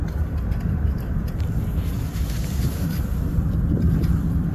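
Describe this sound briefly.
Steady low rumble, with wind buffeting the microphone.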